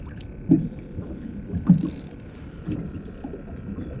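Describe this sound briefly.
Small waves slapping and lapping irregularly against the side of an aluminum fishing boat.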